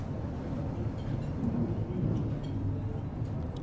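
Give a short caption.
Restaurant kitchen background noise: a steady low rumble with a few sharp clinks and clicks.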